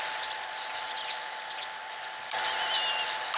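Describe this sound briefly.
Small birds chirping and singing in repeated short, wavering notes, with a few brief sharp knocks or splashes.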